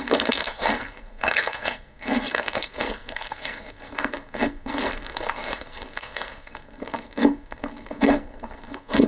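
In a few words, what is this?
slime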